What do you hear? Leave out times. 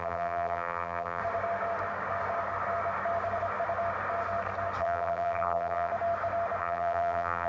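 A Morse code (CW) signal on the 10-metre (28 MHz) amateur band, coming from a shortwave transceiver's speaker. A single steady tone is keyed on and off in dots and dashes over a constant bed of band hiss.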